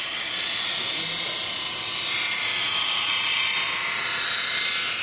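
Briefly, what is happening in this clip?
Steel chef knife blade being ground on a spinning grinding wheel: a loud, high-pitched grinding screech with wavering pitch.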